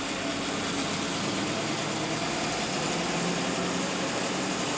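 Bus engine running steadily while the bus drives slowly, heard from inside the driver's cab.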